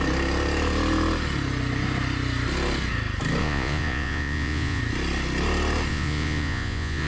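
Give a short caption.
Kawasaki KLX300R dirt bike engine on a trail ride, revving up and dropping back over and over as the rider works the throttle. A loose clattering and scraping runs under the engine.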